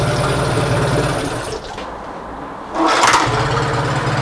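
Yamaha F9.9B four-stroke outboard running with a steady pulsing beat. Its sound falls away a little under two seconds in, and after about a second a short, loud burst of noise is followed by the engine running again.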